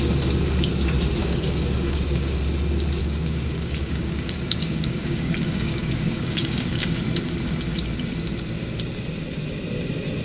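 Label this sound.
frying oil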